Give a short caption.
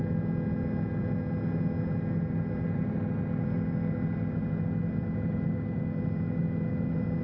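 Helicopter cabin noise in flight: a steady drone of engine and rotors with a thin high whine above it, heard from inside the cabin.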